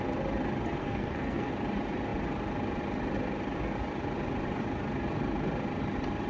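Steady background hum with a faint constant tone running under it, and no distinct events.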